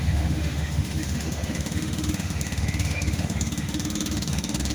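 Motor vehicle engine running slowly close by: a steady low rumble with a fast, even pulse.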